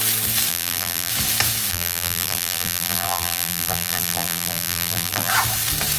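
Chopped onion, garlic and ginger sizzling in hot oil in a coated wok, with a steady hiss. A wooden spatula stirring them scrapes and taps against the pan in irregular clicks.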